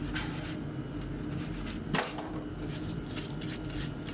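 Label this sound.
scrub brush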